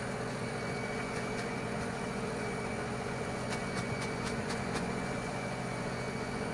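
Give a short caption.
A fishing boat's engine running steadily, an even mechanical hum that holds at one pitch.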